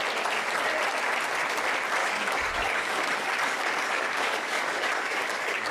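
Audience in a banquet hall applauding steadily in response to a line in a speech.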